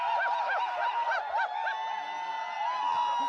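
Many overlapping high-pitched whistles and hoots from a crowd of people. It includes a quick run of short up-and-down whistle notes, about four a second, and a long steady whistle tone.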